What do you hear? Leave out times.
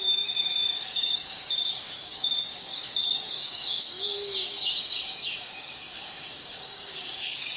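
Rainforest ambience.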